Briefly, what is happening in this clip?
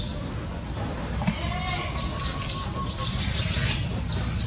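Outdoor insect drone.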